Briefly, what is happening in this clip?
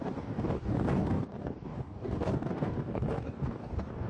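Strong, gusty wind buffeting the microphone: a continuous low rumbling rush that swells and eases with each gust.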